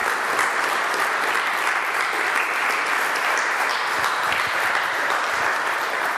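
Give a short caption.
Audience applauding, starting all at once and holding steady.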